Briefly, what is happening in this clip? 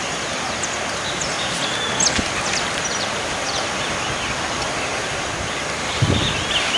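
Outdoor ambience.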